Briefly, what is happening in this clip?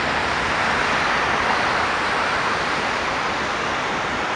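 VIA Rail passenger train's cars rolling across a steel girder railway bridge: a steady rumble of wheels on rail that slowly eases off.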